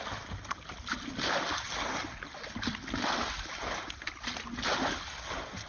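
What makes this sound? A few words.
water splashing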